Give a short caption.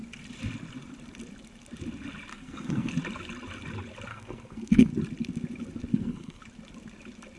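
Muffled underwater water noise heard through a camera housing, swelling and fading as the diver moves, with a few sharp clicks and knocks.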